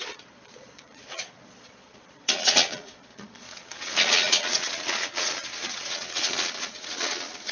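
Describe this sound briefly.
Charcoal briquettes and a metal chimney starter clattering and scraping on a kettle grill's charcoal grate.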